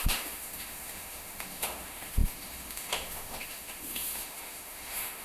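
Moringa-leaf fritters frying in hot oil on a high flame, a steady sizzle. A metal spatula clacks against the black kadai a few times as the fritters are turned, twice sharply.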